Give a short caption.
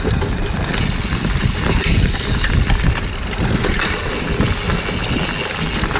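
Wind buffeting a handlebar-mounted camera's microphone as a cyclocross bike rides a bumpy dirt trail.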